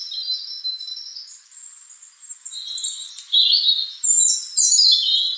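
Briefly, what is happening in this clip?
Garden songbirds singing: bursts of quick trills and whistled phrases with pauses between, and a thin high note repeated in quick series.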